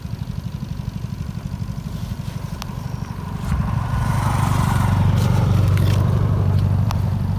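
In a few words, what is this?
engine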